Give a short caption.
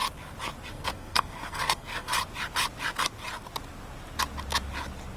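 Sharp 90-degree spine of a Mora Bushcraft Black knife scraping shavings off a fatwood stick: a long run of short rasping strokes in irregular bursts, with a couple of brief pauses.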